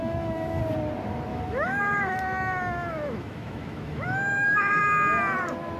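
Kitten meowing in long, drawn-out calls while eating raw chicken from a hand: the end of one call, then two more full calls.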